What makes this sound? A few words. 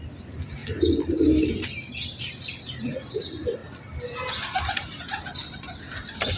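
pigeon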